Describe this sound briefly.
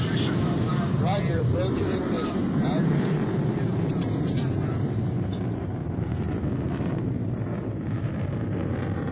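Poseidon ballistic missile's solid-fuel rocket motor roaring in flight after launch.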